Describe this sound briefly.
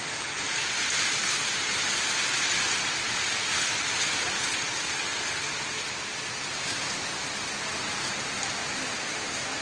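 Heavy typhoon rain and wind outside a window.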